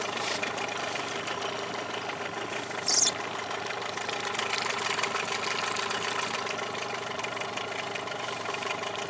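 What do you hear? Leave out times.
Small outboard motor, a Hidea 9.9, running at low trolling speed with a steady drone.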